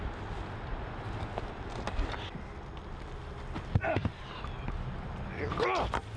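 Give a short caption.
Axe chopping and splitting wooden logs.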